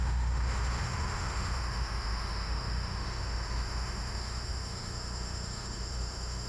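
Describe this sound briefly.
Evening insect chorus: crickets giving a steady high-pitched buzz.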